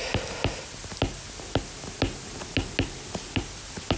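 A stylus tip tapping on a tablet's glass screen during handwriting: about ten short, sharp ticks at an uneven pace.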